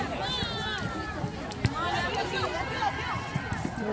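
Indistinct shouts and calls from spectators and players at a soccer match, several voices overlapping, with one sharp knock near the middle.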